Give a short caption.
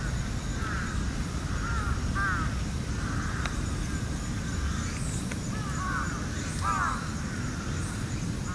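Shiba Inu puppies about four weeks old giving short, high squeaking whines while they nurse.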